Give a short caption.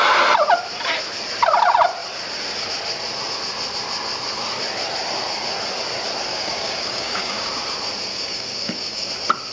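Vacuum-type cleaning machine running loudly.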